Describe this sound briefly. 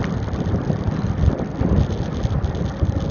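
Wind rushing over the microphone and bicycle tyres rolling on asphalt during a fast downhill ride.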